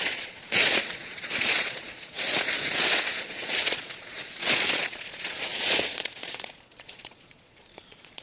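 Footsteps crunching through dry fallen leaves, one step every half second to a second. The steps stop about seven seconds in, leaving only a few faint crackles.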